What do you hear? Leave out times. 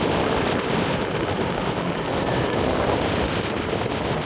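Steady wind rush and road and traffic noise while riding along a busy multi-lane road.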